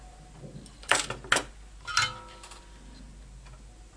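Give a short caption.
Side-cutting pliers snipping a replacement transformer's wire terminals: several sharp clicks.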